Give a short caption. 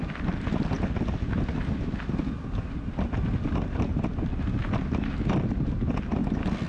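Wind buffeting the microphone of a camera on a moving bicycle, with a steady low rumble and frequent small clicks and rattles.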